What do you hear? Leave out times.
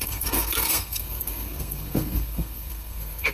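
Noodle pancakes frying in an oiled nonstick pan with a light sizzle, while a silicone spatula scrapes and turns them.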